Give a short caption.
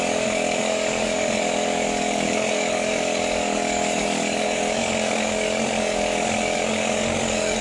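An excavator-mounted rock drill hammering steadily into the ground over the excavator's running engine.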